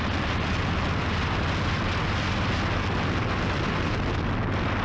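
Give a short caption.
Motorcycle riding at a steady cruise: a constant low engine drone under heavy wind rush on the camera microphone.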